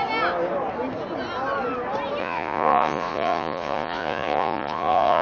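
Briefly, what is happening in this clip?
Touch football players and sideline spectators calling and shouting to each other, several voices overlapping with no clear words.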